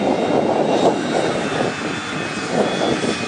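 An aircraft engine droning steadily, with a faint high whine over it.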